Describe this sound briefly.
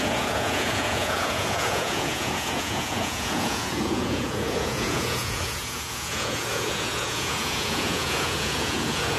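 High-pressure washer jet blasting caked mud off a tractor's rear wheel rim and tyre: a loud, steady hiss of spraying water.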